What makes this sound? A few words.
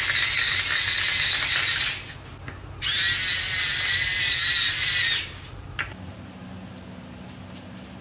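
pepper grinder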